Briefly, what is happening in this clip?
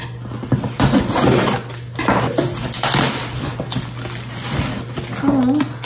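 A kitchen knife slitting the packing tape on a cardboard box, with several sharp scraping, tearing bursts.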